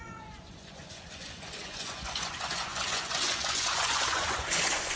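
A motor running with a fast, even rattle, growing louder over a few seconds.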